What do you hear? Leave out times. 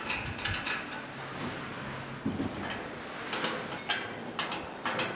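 Irregular light metallic clicks and knocks as steel mounting brackets and the sheet-metal header of a lift landing door are handled and fitted together.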